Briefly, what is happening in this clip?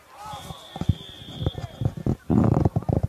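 Field sounds of a lacrosse game in play: a brief steady high whistle early on.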